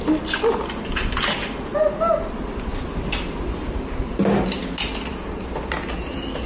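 Hard plastic Paw Patrol toys, a toy garage and small vehicles, clicking and knocking together as they are handled, with one louder knock a little past halfway.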